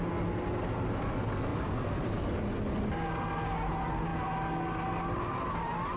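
Mazda Miata drift car driven hard on track, its engine running loud as heard from inside the cabin, with a wavering squeal from the tyres that drops away for a moment and comes back about halfway through, rising near the end.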